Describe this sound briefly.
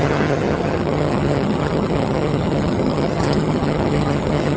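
Shallow, clear trout stream flowing steadily: an even wash of running water close by.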